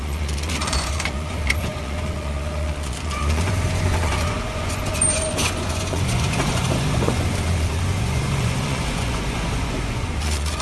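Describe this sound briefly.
A car driving in city traffic: steady low engine and road rumble, with the engine pitch rising and falling as it speeds up and slows.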